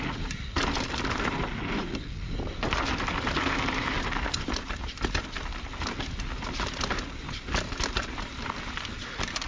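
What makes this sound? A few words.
mountain bike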